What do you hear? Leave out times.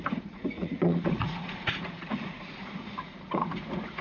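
Knocks, clunks and clicks of gear and wooden hull in a small wooden sailing dinghy being handled, picked up by a camera fixed to the boat.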